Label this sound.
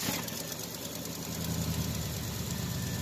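car engine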